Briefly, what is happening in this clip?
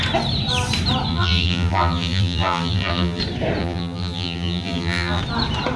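Domestic chicks peeping in many quick, high, falling chirps, with a hen clucking among them; scattered sharp knocks are mixed in.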